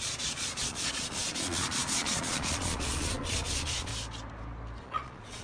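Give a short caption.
Sandpaper rubbed by hand over the steel rear quarter panel of a 1963 Mercury Monterey, stripping old paint to bare metal.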